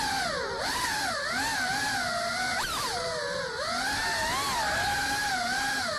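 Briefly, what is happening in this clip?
GEPRC CineLog35 cinewhoop FPV drone's brushless motors and ducted propellers whining.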